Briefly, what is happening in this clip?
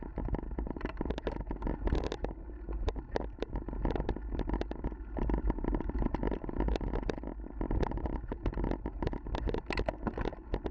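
Mountain bike ridden fast down a dirt trail, heard from the bike itself: a constant low rumble of wind on the microphone and tyres on dirt, with dense, irregular rattling and knocking of the bike and camera mount over bumps and roots.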